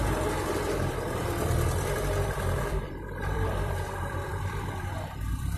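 Diesel engine of a loaded Mitsubishi dump truck running as it pulls away over dirt: a steady low drone that dips briefly about halfway through and again near the end.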